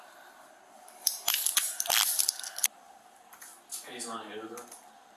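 A quick run of sharp clicks and rattles from handcuffs being handled, lasting about a second and a half, followed by a man's voice and a short "No" near the end.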